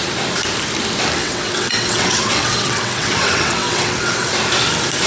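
Chopsticks and a metal spoon stirring sliced raw beef in its marinade on a plate, with sharp clicks of the utensils against the plate twice in the first two seconds and once more, fainter, later on.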